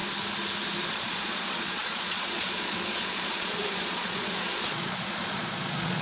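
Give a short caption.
Folded maida dough pieces deep-frying in hot oil in an iron kadai: a steady sizzling hiss.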